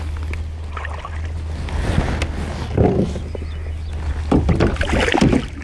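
Irregular knocks and thumps against the plastic hull of an Old Town Sportsman 120 fishing kayak, with sloshing in shallow water, as a person climbs out of it. The loudest knocks come about a second before the end.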